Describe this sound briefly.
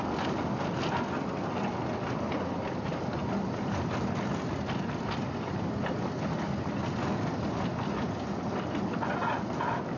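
Home-built, wood-fired Shay steam locomotive and its passenger car running on 12-inch gauge track, heard from aboard the train.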